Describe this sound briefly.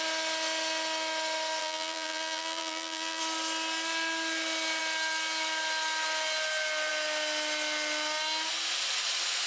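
Router motor spinning as the spindle of a homemade CNC mill, running with a steady high whine while the bit cuts into a pine board.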